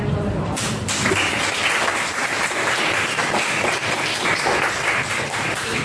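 A small group clapping, starting about half a second in as a speech ends and lasting about five seconds.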